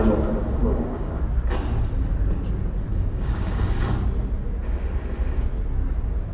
cologne, josef-haubricht hof, videoinstallation zu plan08
temporäre videoinstallation zu plan 08 im offenen hof der volkshochschule (VHS)
soundmap nrw: social ambiences, topographic field recordings